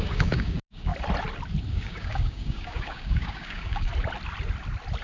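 Small waves lapping and splashing at the lake's edge, with gusty wind rumbling on the microphone. The sound drops out for an instant about half a second in.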